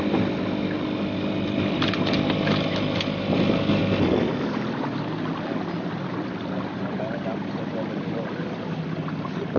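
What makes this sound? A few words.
motorboat engine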